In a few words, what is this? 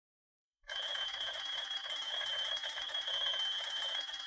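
alarm clock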